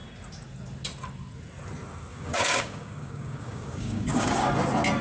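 A heavy iron griddle (tawa) clanking down onto a metal gas-burner stand about two and a half seconds in, followed near the end by about a second of rough metal-on-metal scraping as it is shifted.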